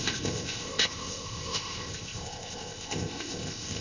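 Vegetables sizzling in a hot cast-iron skillet as a utensil stirs them, with a few sharp clicks of the utensil against the pan, the loudest about a second in.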